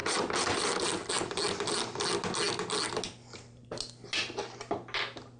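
Rapid, steady clicking of a hand driver turning out the screws that hold a lawn mower's front height adjuster plate, stopping about three seconds in. A few separate clicks and knocks follow as the loose screws and plate are handled on a wooden bench.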